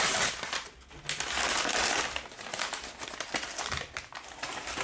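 Brown kraft paper wrapping being torn open and crumpled by hand, in several bursts of ripping and rustling, loudest in the first couple of seconds.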